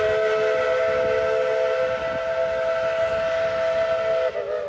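Steam whistle of 1917 Baldwin narrow-gauge 4-6-0 locomotive No. 12 blowing one long blast, several notes sounding together as a chord. Near the end the pitch wavers and the whistle weakens.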